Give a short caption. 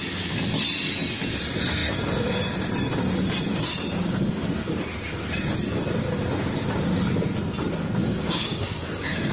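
Covered hopper cars of a Norfolk Southern freight train rolling past: a steady rumble and rattle of steel wheels on the rails, with faint high-pitched wheel squeal and a few louder clacks.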